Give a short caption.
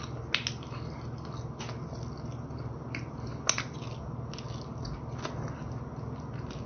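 Close-miked chewing and biting of a soft pastry, with a scatter of short sharp mouth clicks and crisp bites.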